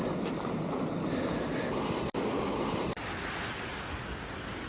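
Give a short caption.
Ocean surf washing against the rocks of a jetty, with wind buffeting the microphone and a few sharp ticks.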